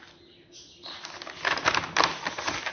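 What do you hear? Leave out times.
Paper pages of a notebook being turned and handled, rustling and crinkling in several separate bursts.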